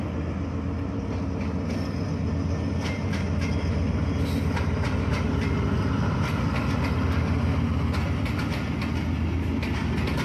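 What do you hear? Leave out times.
A Pakistan Railways ZCU-30 diesel-electric locomotive runs past close by with a heavy, low engine rumble.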